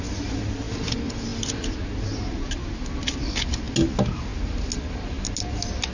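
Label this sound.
utility knife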